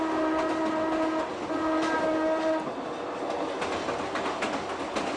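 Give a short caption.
Chicago L rapid transit train running on the rails, heard from inside the front car.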